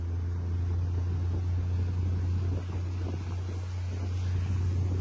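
Small motorboat under way: a loud, steady low engine drone that comes in suddenly at the start, with water rushing along the hull.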